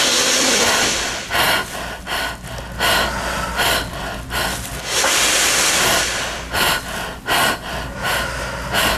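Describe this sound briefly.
A person inflating a large thin plastic bag by mouth.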